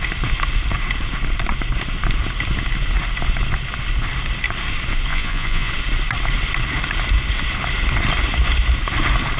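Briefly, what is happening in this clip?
Dog sled gliding over packed snow.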